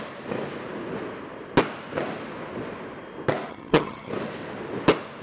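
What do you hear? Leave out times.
A 25-shot, 1-inch consumer firework cake firing shot after shot.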